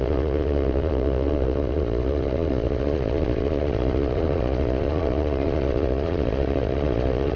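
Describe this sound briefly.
Nova GTS1500 wood chipper running steadily with nothing being fed in, its engine holding an even speed.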